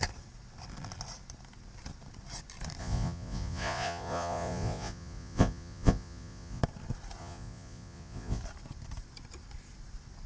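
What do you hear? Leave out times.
Close-up scratching and crinkling of small handled objects.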